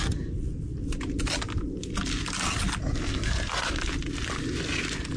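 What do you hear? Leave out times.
Steel bricklaying trowel scraping wet mortar on brickwork.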